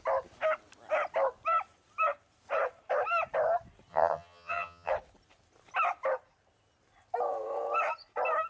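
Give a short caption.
Beagles baying while running a rabbit's track.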